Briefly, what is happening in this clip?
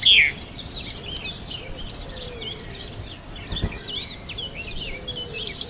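Songbird singing.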